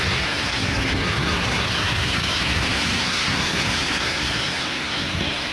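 Blizzard wind and the hiss of cars passing on a snowy street, with gusts rumbling on the microphone. The hiss swells about half a second in and eases off near the end.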